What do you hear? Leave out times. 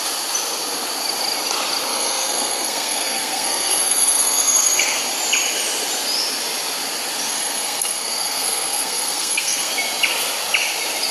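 Outdoor ambience: a steady low background hum.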